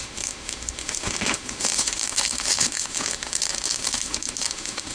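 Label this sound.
plastic bag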